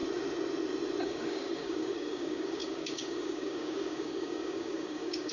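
Industrial overlock sewing machine's motor still running on after being switched off, a steady hum while it slowly powers down. A few faint short clicks about halfway through and near the end.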